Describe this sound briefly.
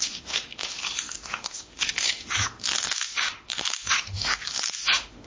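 Thick red slime being stretched, folded and pressed by hand, giving runs of wet clicking and crackling.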